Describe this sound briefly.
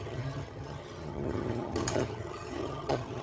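Two Beyblade spinning tops, Meteo L-Drago and Galaxy Pegasus, whirring in a plastic stadium and clacking together several times.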